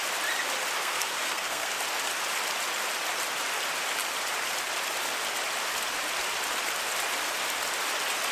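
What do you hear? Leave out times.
Steady rush of running water, an even noise with no rhythm.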